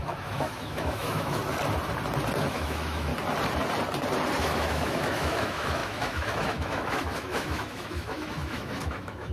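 Loose contents of a large sack being poured out into a chick brooder ring: a steady rustling, crackling pour, heaviest in the middle and easing off toward the end.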